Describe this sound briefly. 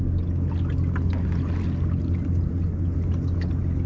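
Water sloshing along the hull of a small wooden sailing dinghy under way, over a steady low rumble.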